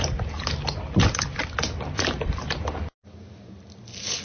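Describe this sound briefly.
Hands squeezing and kneading slime, giving wet, sticky clicks and pops as trapped air is pressed out.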